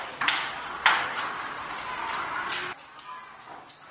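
Classroom clatter: a few sharp knocks of small objects on wooden school desks, about half a second and a second in, over a low background rustle; the sound cuts off suddenly about three seconds in.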